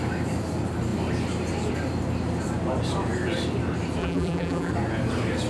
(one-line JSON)
{"title": "Bass Lake Cheese Factory - Lunch at the Bass Lake Cheese Factory", "date": "2022-03-23 15:45:00", "description": "The sounds of eating lunch inside the Bass Lake Cheese Factory", "latitude": "45.06", "longitude": "-92.68", "altitude": "285", "timezone": "America/Chicago"}